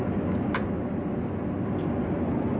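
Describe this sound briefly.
Steady, loud airliner cabin noise heard inside the lavatory.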